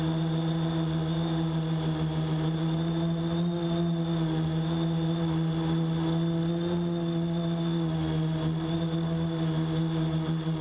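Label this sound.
drone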